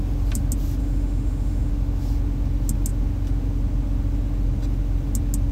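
Steady low hum inside the cabin of a 2022 Audi A8 L, with three pairs of short sharp clicks, one pair every two and a half seconds or so.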